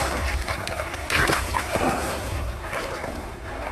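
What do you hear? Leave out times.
Footsteps wading through shallow creek water, sloshing and splashing at an uneven pace.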